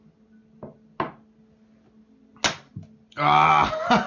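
A dollar bill snapped out from between two beer bottles balanced mouth to mouth: a single sharp crack about two and a half seconds in, after two light ticks. Right after it a man exclaims 'Ah!' and breaks into laughter, the loudest sound near the end.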